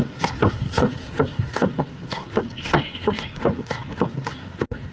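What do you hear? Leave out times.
Chef's knife chopping green onions on a wooden cutting board.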